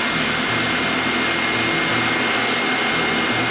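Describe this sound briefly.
Yihua 8786D hot air rework station's handpiece blowing steadily onto a circuit board: an even rushing hiss from its fan and air stream, with a faint steady high whine. The hot air is heating the board to desolder small surface-mount transistors.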